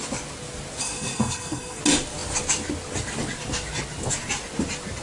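Staffordshire Bull Terrier mother and puppy on a shaggy rug: light dog panting with scattered soft scuffs of paws as the puppy scampers in and jumps at her. One sharp click about one and a half seconds in is the loudest sound.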